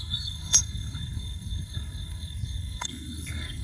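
A golf club strikes a ball with one sharp click about three-quarters of a second in, and a fainter click comes about three seconds in. Insects chirr steadily throughout, over a low wind rumble.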